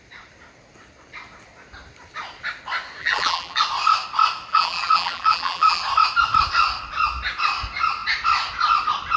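Kookaburra calling: a rapid run of cackling, laugh-like notes that starts faint and becomes loud about three seconds in, carrying on through the rest.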